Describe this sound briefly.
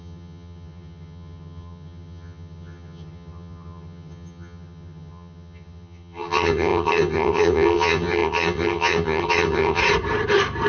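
A round rasp drawn back and forth in quick, even strokes along a Siamese rosewood axe handle clamped in a vise, shaping the wood.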